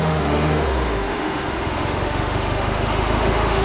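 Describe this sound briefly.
Avtoros Shaman 8x8 all-terrain vehicle driving on sand.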